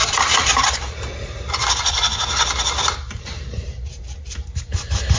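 Small bristle brush scratching and scrubbing over the hard raised detail of a painted prop control panel, rubbing on gold Rub 'n Buff wax paste. It starts with a run of quick scratchy strokes, settles into a steadier scrub about one and a half seconds in, then thins to lighter, scattered strokes.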